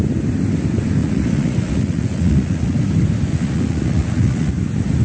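Wind buffeting the phone's microphone in a dense, fluttering low rumble, over small sea waves washing onto a pebble shore.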